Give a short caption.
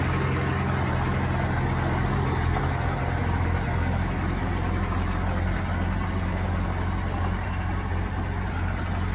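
Bulldozer's diesel engine running steadily.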